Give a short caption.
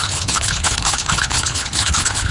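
Aerosol spray can hissing onto a sheet-metal panel, in stop-start bursts with many abrupt breaks.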